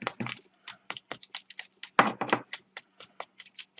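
A small hammer tapping a crumpled ball of aluminium foil held in the hand, in rapid light taps several a second, with a louder run about two seconds in. The taps are compacting the foil into an egg-shaped core.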